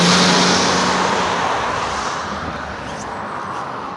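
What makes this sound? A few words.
car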